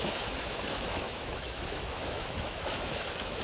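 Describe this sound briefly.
African elephants splashing and wading in a shallow waterhole: continuous sloshing of churned water with occasional sharper splashes.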